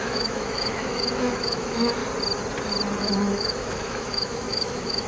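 Honey bees buzzing around an opened hive, with an insect chirping behind them in even pulses about three times a second.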